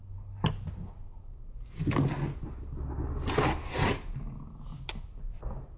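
Handling noise as plastic containers are picked up and moved: a sharp knock about half a second in, two rustling, scraping bursts in the middle, then a click and a thud near the end.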